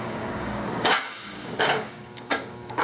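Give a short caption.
Steel sockets and a clutch release bearing clinking and knocking against the steel table of a hand-operated arbor press.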